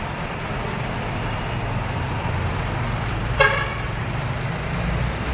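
Bus engine rumbling steadily as it drives along and away, with one short vehicle-horn toot about two-thirds of the way through.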